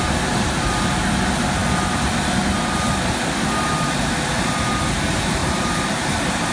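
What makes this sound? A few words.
warning beeper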